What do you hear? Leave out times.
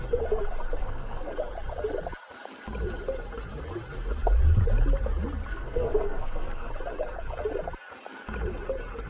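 A looped underwater ambience track.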